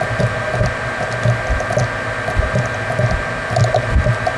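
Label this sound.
computer keyboard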